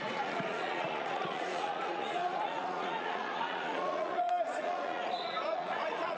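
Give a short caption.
Crowd noise in a large gymnasium: many people talking and calling out at once, with a few sharp thuds scattered through.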